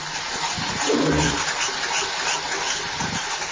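Tomatoes and green chillies sizzling faintly in hot oil in a steel kadhai, with soft irregular crackling. A brief low sound comes about a second in.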